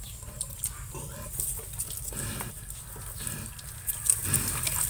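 Pigs grunting softly in short, repeated grunts, with light clicks and rustling that grow a little louder near the end.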